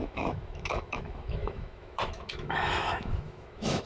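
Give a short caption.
Close-miked eating of spicy cup noodles: chewing and slurping with many wet mouth clicks.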